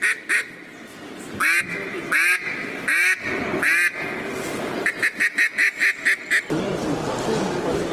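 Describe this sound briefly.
Hand-blown duck call sounding runs of quacks, some as separate spaced quacks and some as fast rattling chatter, broken by short pauses.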